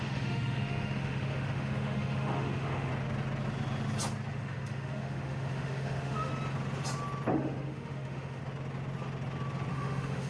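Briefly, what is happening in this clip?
Heavy diesel truck engine running steadily as a loaded truck drives down a ferry's ramp.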